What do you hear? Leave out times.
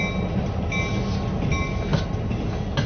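Diesel locomotive passing close by.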